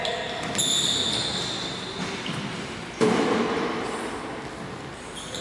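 Echoing gym sounds on a hardwood basketball court: high sneaker squeaks about a second in, then a sudden loud thud a little past three seconds that rings on in the hall.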